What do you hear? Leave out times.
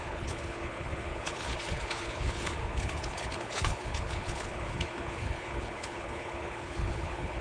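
A steady low rumble with a constant hum, broken by a few brief light clicks and taps.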